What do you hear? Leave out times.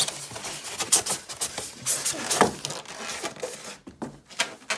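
Foam packing insert rubbing and scraping against the cardboard box in irregular strokes as it is lifted out.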